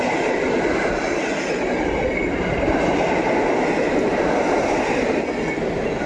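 PKP Intercity passenger coaches passing close by at speed: a loud, steady rush of wheels running on the rails.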